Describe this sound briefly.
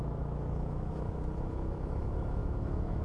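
Motorcycle riding along: a steady engine drone with a low rumble, no change in pace.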